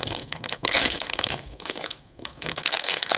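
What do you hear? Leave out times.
Foil wrapper being crinkled and torn open by hand to unwrap a disposable vape, after its cardboard box is opened, in irregular bursts of rustling and tearing.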